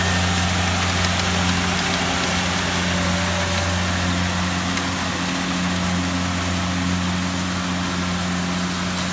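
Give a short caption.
Kubota DC-70G combine harvester's diesel engine running steadily under load while it cuts and threshes rice, with the noise of the cutting and threshing works over the engine hum. It grows gradually fainter as the machine moves away.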